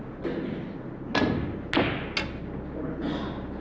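Snooker balls clacking: three sharp clacks about half a second apart, the last one lighter, as the cue ball is struck and hits the green ball. A soft knock comes just before them.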